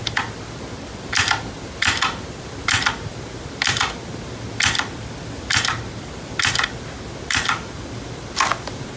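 MK11 mechanical keyboard's blue switches clicking as single keys are pressed about once a second, each press a sharp click followed closely by a softer second click.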